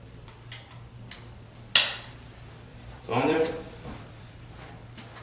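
Plastic buckles and nylon straps of a KED being handled: faint ticks, then one sharp click about one and a half seconds in as a strap buckle snaps. About a second later a man makes a brief vocal sound.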